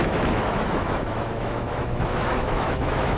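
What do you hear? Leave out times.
Small gas engine of a stand-up scooter running under throttle while riding.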